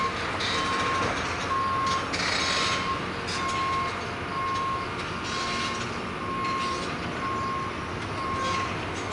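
Reversing alarm of a construction machine beeping steadily about once a second, over a running engine, with rough scraping noise that swells now and then, loudest about two and a half seconds in.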